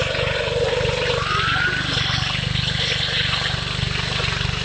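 Engine-driven asphalt core drill running steadily with a fast even engine beat as its water-cooled core barrel cuts into the road.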